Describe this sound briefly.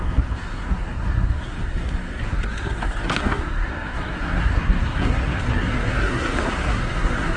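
City street traffic heard from a moving bicycle, with wind rumbling on the microphone.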